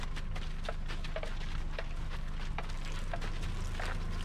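Wooden cattle bells clacking at uneven intervals, a few knocks a second, as a herd of zebu cattle walks past, over a steady low rumble.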